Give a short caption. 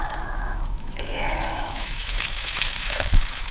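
Aluminium-foil finger claws crinkling and clicking against each other close to the microphones, with light, scratchy rustling.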